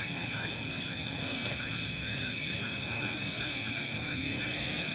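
A night chorus of insects shrilling steadily in several high tones, with faint quick chirps repeating through the first second or two.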